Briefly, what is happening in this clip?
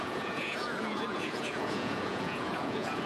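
Primeval Whirl spinning coaster car running, with the riders' voices going on over the ride noise throughout.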